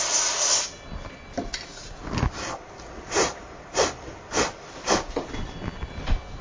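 A can of freeze (ice) spray hisses in a loud burst about a second long onto an iPhone 8 logic board, then gives a run of short bursts about one every half second. The frost it leaves is used to find a shorted component on the VDD_MAIN rail, which shows itself by melting the frost first.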